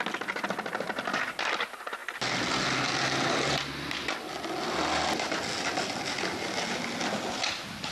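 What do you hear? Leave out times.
Skateboard rolling on hard ground, with repeated sharp clacks and impacts of the board.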